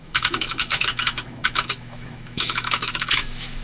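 Computer keyboard typing in two quick bursts of keystrokes, one early and one about two and a half seconds in, over a faint steady low hum.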